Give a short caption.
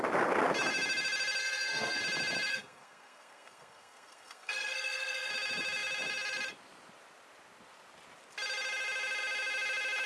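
A telephone ringing.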